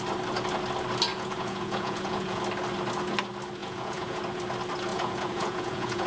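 A steady, even machine hum, with a faint click about a second in.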